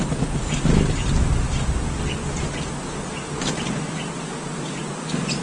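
Low, uneven wind rumble buffeting the microphone, strongest in the first couple of seconds, with a few faint, short, high ticks scattered through.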